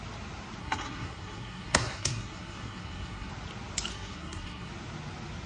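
An egg taken from a plastic egg carton and cracked open over a bowl: a few sharp taps and clicks, the loudest two close together about one and a half seconds in, over a low steady hum.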